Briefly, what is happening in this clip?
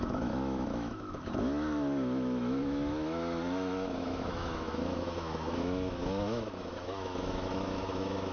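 KTM 300 two-stroke dirt bike engine under way on a trail, its pitch rising and falling as the throttle is worked.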